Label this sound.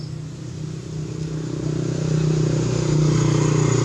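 engine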